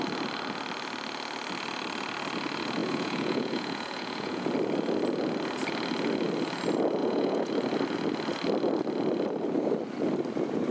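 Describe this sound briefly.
Tatra T3 trams rolling slowly over a tram switch under repair, their wheels rumbling on the rails.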